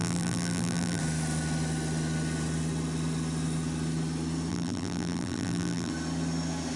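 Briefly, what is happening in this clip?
Kubota BX1870 sub-compact tractor's three-cylinder diesel running steadily while plowing snow.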